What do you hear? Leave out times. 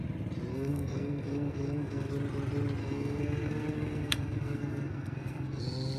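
An engine running steadily, motorcycle-like.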